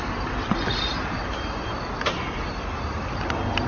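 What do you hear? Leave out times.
Steady low outdoor rumble.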